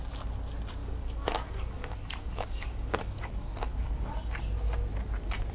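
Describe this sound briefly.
Close-miked eating sounds of a person chewing a mouthful of rice and jengkol balado.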